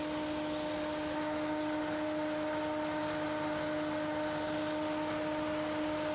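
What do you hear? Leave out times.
Homemade axial exhaust fan with its electric motor running at full speed, a steady hum with a constant blade tone.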